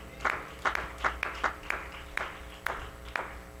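A single person clapping slowly and steadily, about seven sharp claps at roughly two a second.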